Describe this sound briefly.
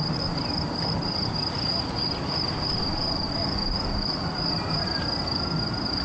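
Crickets chirping in a faint, steady, high-pitched trill, with a few soft knocks underneath.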